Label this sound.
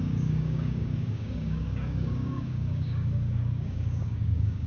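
rooster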